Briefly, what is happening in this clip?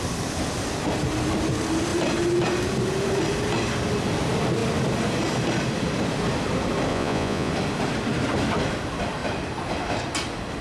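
A Nishitetsu 5000-series resistance-controlled electric train, with two bursts of air hiss.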